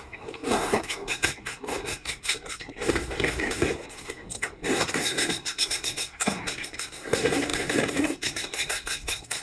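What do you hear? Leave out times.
Close-up eating sounds: noodles slurped from a bowl and chewed, with chopsticks clicking against plates and bowls.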